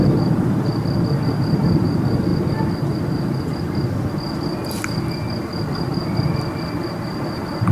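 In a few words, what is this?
thunder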